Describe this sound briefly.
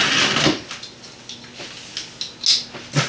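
Large cardboard shipping box being opened by hand.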